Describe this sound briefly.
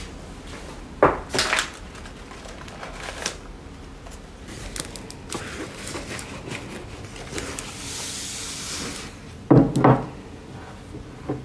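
Household handling sounds at a wooden table.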